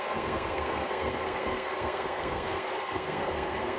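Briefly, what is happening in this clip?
Cummins Big Cam diesel engine of a 250 kVA generator set running steadily at a constant pitch.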